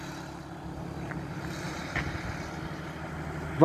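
Motorbike engine running as it rides past on the road, a steady low hum.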